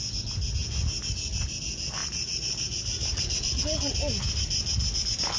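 Cicadas buzzing in a steady, high, fast-pulsing chorus that cuts off near the end, with wind rumbling on the microphone.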